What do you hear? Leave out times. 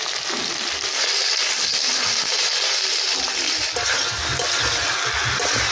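Chicken pieces frying in oil in a wok.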